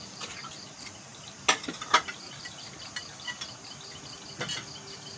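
Night insects chirping in a steady, evenly pulsing high trill, with scattered sharp clicks and clinks from eating at a table. The two loudest clicks come about one and a half seconds in, half a second apart.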